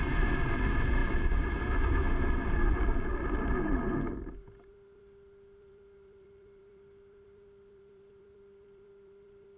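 Traxxas E-Revo electric RC monster truck driving, its motor whine rising and falling with the throttle over tyre and drivetrain noise, for about five seconds. Then it stops abruptly, leaving only a faint steady hum-tone.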